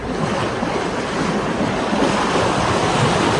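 Small sea waves washing on the shore, with some wind, swelling louder from about half a second in and easing slightly near the end.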